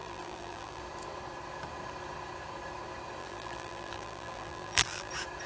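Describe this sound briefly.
Handling noise from reassembling the wiring and plastic switch housing in an electric impact wrench's handle.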